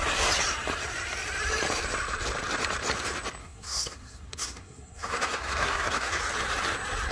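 Axial Capra 4WS RC rock crawler's electric motor and drivetrain whirring as it crawls up a rock pile. The sound pauses for about two seconds near the middle, then resumes.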